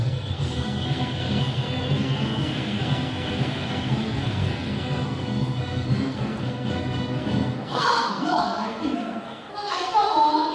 Daren St., Tamsui Dist., 新北市 - Host
Folk Evening party, Dinner Show, Host
Zoom H2n MS+XY
Tamsui District, New Taipei City, Taiwan, 22 June 2015